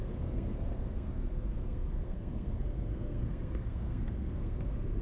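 Steady low rumble of road and engine noise from a car driving along at a constant pace, heard from inside the cabin.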